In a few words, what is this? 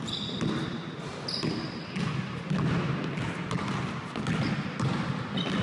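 basketball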